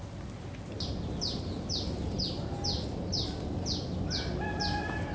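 A small bird calling: a short, high, falling chirp repeated about twice a second, starting about a second in.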